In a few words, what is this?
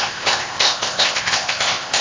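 motorcycle engine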